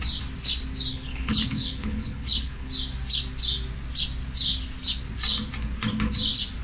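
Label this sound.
bird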